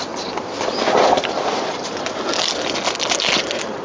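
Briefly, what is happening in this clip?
A hand rubbing and pressing on a nylon backpack's velcro patch panel.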